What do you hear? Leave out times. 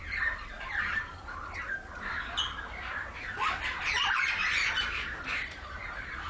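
Pied myna (Asian pied starling) calling without a break: a chattering run of harsh squawks and short notes, with a few rising whistled glides.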